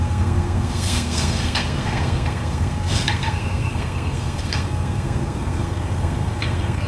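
Long screwdriver clicking and clinking against metal down in the distributor drive-gear bore of an air-cooled VW Type 1 engine case as the drive-gear shims are centered: a handful of scattered sharp clicks over a steady low hum.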